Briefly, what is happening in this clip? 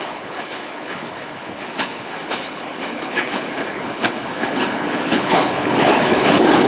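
Siemens Desiro Class 350 electric multiple unit running into a station and along the platform.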